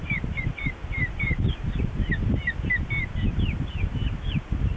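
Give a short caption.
Raptor nestlings begging while an adult feeds them at the nest.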